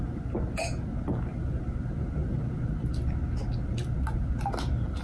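A person's throat and mouth sounds after swallowing an energy-drink shot: a short, sharp throat sound about half a second in, then faint clicking lip smacks while tasting it.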